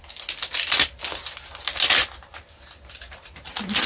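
Clear plastic magazine bag crinkling and rustling as a cardboard backing board is slid into it, in several short rustles about a second apart.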